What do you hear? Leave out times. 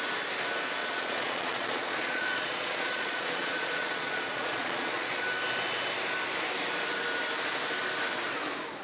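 Vacuum cleaner motor running at full speed: a loud, steady rush of air with a high whine.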